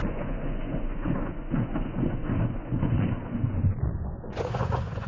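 BMW R 1200 GS flat-twin motorcycle engine revving up and down repeatedly, with the rear tyre spinning and sliding on loose gravel.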